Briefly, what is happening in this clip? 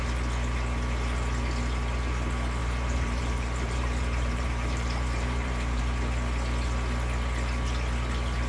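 Aquarium filter running: water steadily pouring and trickling into the tank over a low, steady hum from the pump.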